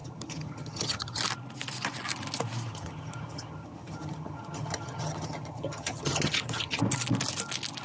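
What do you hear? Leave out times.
Hands handling packaging on a wooden desk: scattered light taps and knocks of cards and paper on the tabletop.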